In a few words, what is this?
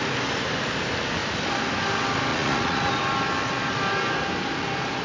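freight train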